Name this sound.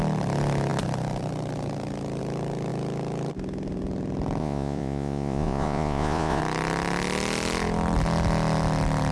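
motorcycle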